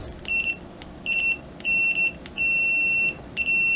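Mustool MT11 multimeter's continuity buzzer beeping as its probe tips touch, signalling a closed circuit. There are five high-pitched beeps of uneven length, the longest lasting most of a second, each begun by a faint click of metal tip on tip.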